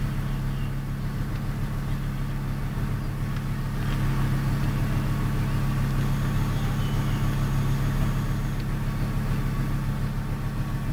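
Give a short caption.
An engine idling steadily: a low, even hum with a fine regular pulse.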